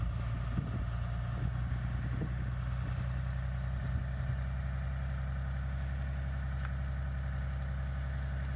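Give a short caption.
Ram 2500 pickup truck's engine idling steadily.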